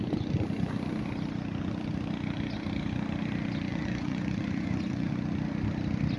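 Wind rumbling and buffeting on a phone's microphone, a steady low roar, with faint bird chirps above it.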